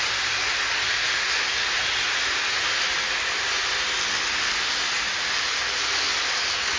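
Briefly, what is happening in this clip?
HO scale model passenger train rolling along its track.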